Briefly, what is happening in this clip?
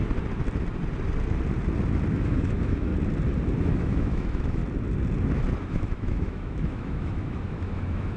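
Vespa GTS300 HPE scooter's single-cylinder engine running under heavy wind rush on the microphone while riding at speed, the engine note coming and going.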